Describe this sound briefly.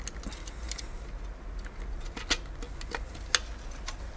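Irregular light clicks and taps of hard plastic and metal as a modem's circuit boards, plastic frame and metal heatsink enclosure are handled and worked apart, over a low steady hum.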